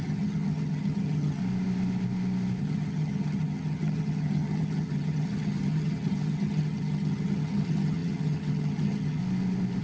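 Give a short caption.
Drag boat's exposed carbureted engine running at a steady, even cruise, held easy during its break-in period, with water rushing past the hull.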